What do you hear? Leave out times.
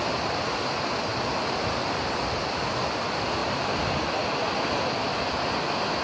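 Water rushing with great force through an open sluice gate into a canal, a steady churning of whitewater.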